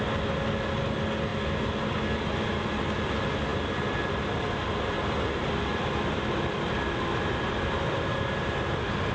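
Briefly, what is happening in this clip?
Combine harvesters working standing corn: the engine and threshing machinery give a steady, loud drone laced with a few steady whines.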